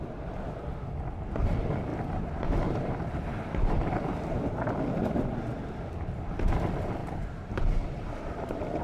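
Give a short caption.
Longboard wheels rolling over tarmac: a steady rumble, broken by sharp knocks several times.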